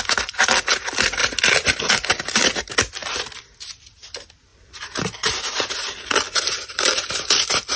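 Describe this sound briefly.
Corrugated cardboard being torn by hand: runs of short rips in two bouts.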